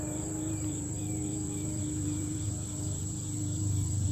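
Steady, high-pitched chorus of crickets and other insects, with faint short falling chirps repeating about every half second and a low steady hum underneath.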